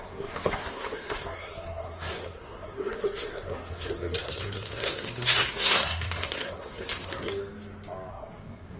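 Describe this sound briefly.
Plastic wrapping torn and crinkled off a Panini Limited football card box as it is opened, with handling clicks and rustles.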